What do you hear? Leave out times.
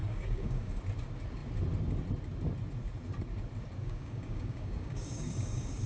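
Diesel passenger train running along the track: a steady low rumble.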